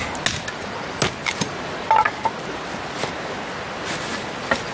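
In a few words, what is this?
machete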